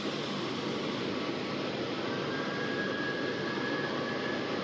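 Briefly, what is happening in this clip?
Airbus A320-232's twin IAE V2500 turbofan engines at takeoff thrust during the takeoff roll.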